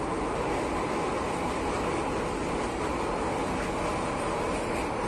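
Steady rumble and wind noise of a train running across a steel girder railway bridge, heard from aboard the train.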